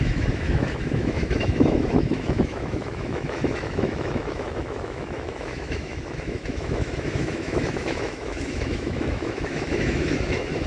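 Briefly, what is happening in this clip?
Intermodal freight train's loaded container wagons rolling past, a steady rumble of steel wheels on the rails with a few sharp clicks along the way.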